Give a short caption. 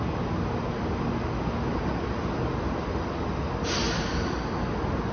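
Taiwan High Speed Rail 700T train moving in the station, a steady low rumble.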